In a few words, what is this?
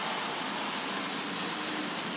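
tint meter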